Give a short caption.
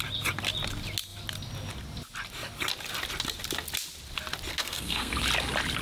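Water splashing and sloshing in uneven bursts, with scattered short clicks and knocks.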